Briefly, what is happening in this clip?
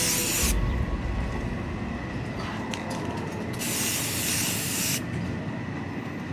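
Aerosol spray paint can spraying in short bursts.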